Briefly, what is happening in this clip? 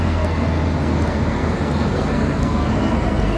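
Road traffic: a steady noise of motor vehicles on a wide multi-lane road, with a low engine hum underneath.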